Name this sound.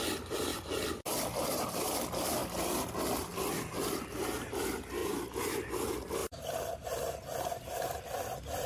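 rubbing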